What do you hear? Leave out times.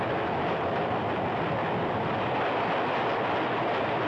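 Diesel-hauled freight train running with a steady rumble of wheels on the rails.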